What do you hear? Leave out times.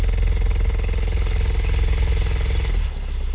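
Briggs & Stratton single-cylinder engine of a 1969 Ruttman mini bike running while ridden.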